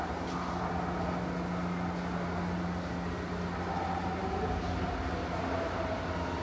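Metro train running at the platform: a steady low electrical hum with a faint whine that drifts slightly lower in pitch in the second half.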